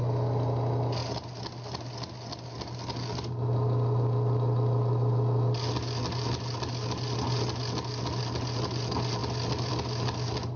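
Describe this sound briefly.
Teletype Model 15 printer switched on and running loudly: its synchronous motor hums steadily. Over the hum the typing mechanism clatters in several stretches of rapid printing, with pauses where only the motor runs.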